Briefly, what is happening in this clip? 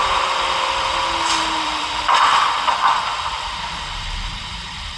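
An ESU sound decoder in a Märklin H0 Krokodil Ce 6/8 model plays electric-locomotive sound through its small speaker. A hiss with a falling whine winds down and fades away.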